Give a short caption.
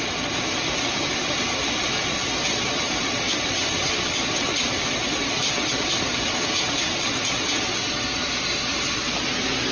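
Steady hiss of a shop vac blowing air into the exhaust to pressurise it, with quick squirts of a trigger spray bottle of soapy water onto a welded exhaust pipe.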